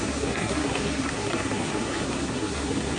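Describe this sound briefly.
Engine of site machinery running steadily at a constant pace.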